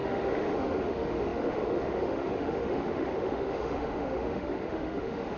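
New York City subway train running past the station platform, a steady loud rumble of wheels on rails that eases slightly near the end.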